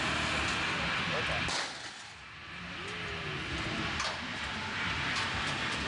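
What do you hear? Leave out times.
Mitsubishi Pajero SUV crawling over a steel demonstration ramp: steady vehicle noise under background voices, broken by a few sharp knocks.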